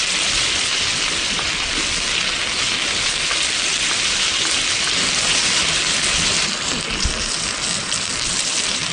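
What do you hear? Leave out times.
Food sizzling steadily on a hot iron plate over a charcoal fire.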